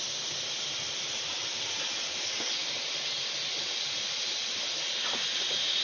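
Steady hiss of water heating and steaming in the lower pot of a couscoussier, its joint sealed with a cloth. A couple of light clicks near the end.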